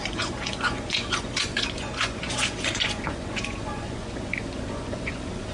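Close-miked chewing of French fries: many small wet mouth clicks and soft crunches, thinning out in the second half.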